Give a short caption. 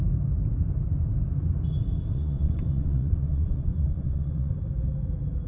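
Steady low rumble of a small car's engine and tyres on the road, heard from inside the moving car's cabin.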